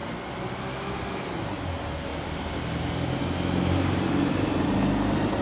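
A low, steady engine drone from a passing motor vehicle or aircraft, growing louder from about halfway through.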